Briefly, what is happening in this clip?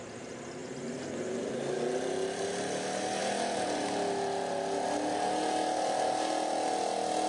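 Gasoline pickup truck engines at full throttle pulling a weight-transfer sled.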